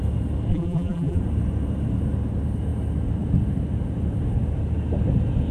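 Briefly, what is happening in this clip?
Steady road and engine noise inside a car's cabin cruising at highway speed.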